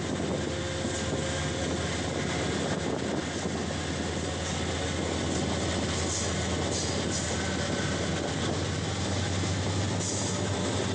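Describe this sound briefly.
Diesel locomotive GT 569 running under power, a loud steady low engine drone, with the wheels clicking and clattering over the rails.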